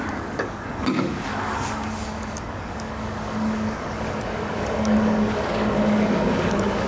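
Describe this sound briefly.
Bonnet of a Mercedes-Benz GLA200 being opened and shut.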